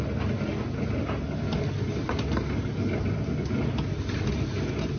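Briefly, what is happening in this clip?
White Knight C45CW vented tumble dryer running, its drum turning with clothes tumbling inside, a steady low rumble. The drum bearing has gone, which makes the machine noisy.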